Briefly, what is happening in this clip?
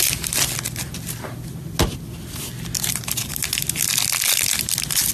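Donruss Optic baseball card packs being opened: the packs' foil wrappers crinkling and tearing, with irregular sharp clicks as the cards are handled and set down on a stack.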